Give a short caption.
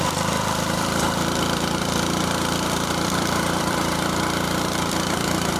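A steady, engine-like mechanical drone that holds unchanged throughout.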